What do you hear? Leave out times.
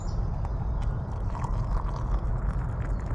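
Small birds chirping in repeated quick phrases over a steady low rumble.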